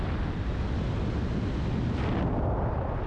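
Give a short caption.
Loud, steady wind noise buffeting a helmet-mounted camera microphone as a skydiver descends under an open parachute canopy, with faint whistling now and then.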